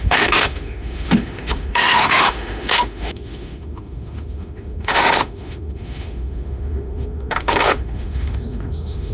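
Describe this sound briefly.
Brick trowel scraping wet mortar while clay bricks are bedded and knocked into place: a string of short scrapes and taps.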